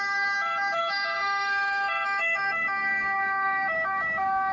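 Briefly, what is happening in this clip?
Ambulance siren sounding continuously.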